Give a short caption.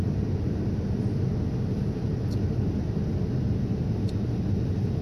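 Steady cabin noise of a jet airliner in flight: a constant low rush of engines and airflow.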